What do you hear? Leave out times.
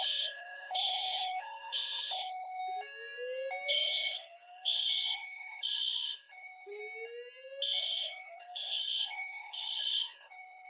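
Fire alarm drill.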